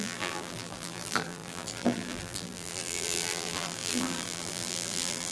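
Chalk in a wooden blackboard compass scraping across the blackboard as a circle is drawn, a faint scratchy hiss, after a couple of light knocks as the compass is set against the board.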